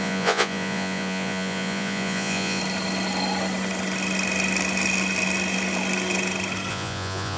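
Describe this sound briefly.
Metal lathe running with a steady hum, its chuck spinning a brake caliper pin.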